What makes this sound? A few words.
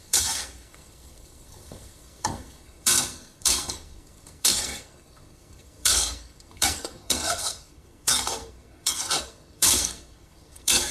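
wok stirring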